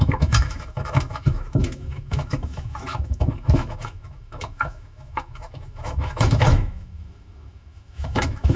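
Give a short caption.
Plastic filter screen in a dishwasher sump being handled and worked loose by hand: irregular light clicks, taps and scrapes of plastic on plastic and stainless steel.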